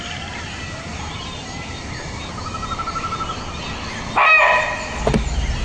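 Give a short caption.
Deer calls.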